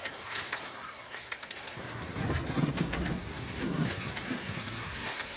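Hail and rain pelting the ground: a steady hiss full of sharp, rapid ticks from hailstones striking. A roll of thunder rumbles low underneath from about two seconds in until near the end.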